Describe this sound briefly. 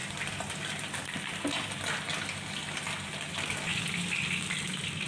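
Pieces of katla fish sizzling in hot mustard oil in a kadai. Scrapes and taps of a wooden spatula against the pan run through it as the fully fried pieces are lifted out.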